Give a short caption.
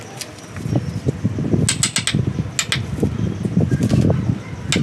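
A wood chisel being driven into the trunk of a sanh (Ficus) bonsai, hammered with a chunk of ceramic tile.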